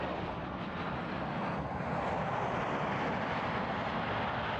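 Jet engine roar of a Boeing 767-300ER at takeoff power, loud and steady, swelling about one and a half seconds in and then holding.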